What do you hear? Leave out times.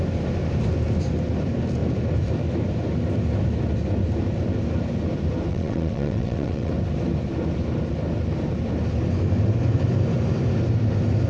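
Volvo B9TL double-decker bus's diesel engine. First it runs steadily as the bus stands at a stop.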